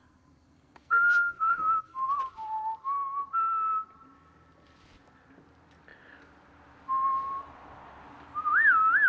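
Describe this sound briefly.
A person whistling a tune.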